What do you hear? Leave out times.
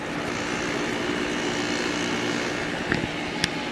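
GE 6500 BTU window air conditioner running.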